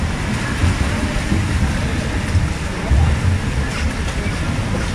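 Indoor swimming pool hall ambience: a steady, even noise of swimmers splashing and the hall, with a low rumble that comes and goes.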